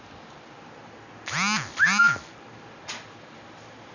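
Two short voice-like calls about half a second apart, each rising and then falling in pitch, followed by a faint click about a second later.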